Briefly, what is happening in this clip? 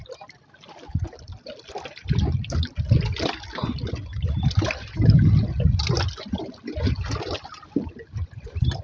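Small waves lapping and splashing against shoreline rocks in irregular bursts.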